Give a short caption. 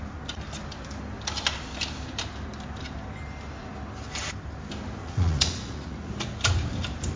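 Scattered light clicks and ticks of wires and plastic being handled at a breaker panel's green earth terminal block, as earth conductors are pushed into it, over a steady low hum.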